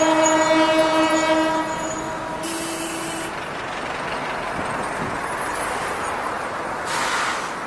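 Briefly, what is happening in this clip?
Train horn sounding.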